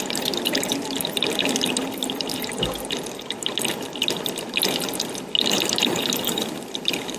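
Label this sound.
water drip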